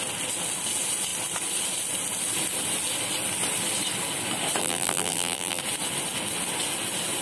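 Chicken and vegetables sizzling and steaming in a wok over a high-flame gas burner: a steady, loud hiss.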